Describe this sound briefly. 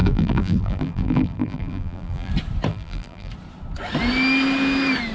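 Clicks and knocks of power drills being handled and set down.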